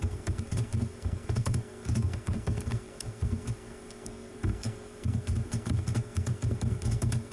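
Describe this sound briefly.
Typing on a computer keyboard.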